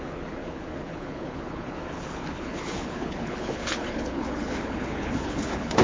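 Steady road and engine noise inside the cab of a diesel motorhome on the move, with scattered light clicks and rattles and one sharper knock about five and a half seconds in.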